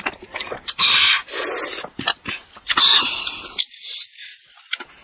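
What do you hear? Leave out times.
Close-up eating sounds of rice and curry eaten by hand: chewing, lip smacks and small clicks.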